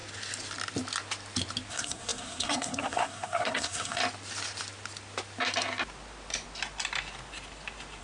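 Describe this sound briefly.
Hard plastic parts of a Dyson V10 cyclone assembly being handled and worked with a screwdriver: scattered clicks and taps.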